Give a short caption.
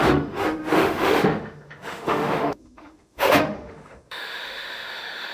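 Steel parts clanking and knocking as a rusty frame is taken apart with hand tools, with two steady runs of an electric angle grinder.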